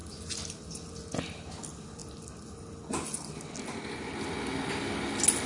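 A lime squeezed by hand over a bowl of dipping sauce: faint squishing and dripping juice, with a few soft clicks.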